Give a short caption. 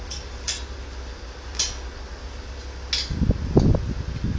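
Light metallic clicks and clinks as a wrought-iron stand and a welding gun are handled.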